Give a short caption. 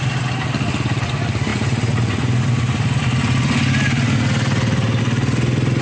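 A motor vehicle's engine idling steadily close by, a loud even low hum with a fast regular pulse.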